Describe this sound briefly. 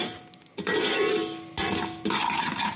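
Metal ladle stirring and scraping crushed rice against the bottom of a metal pot as it roasts in ghee, quick repeated scrapes and clinks. The rice is starting to turn light brown.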